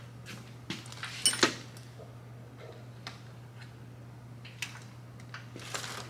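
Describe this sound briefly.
Hand work at an open motorcycle cam chest.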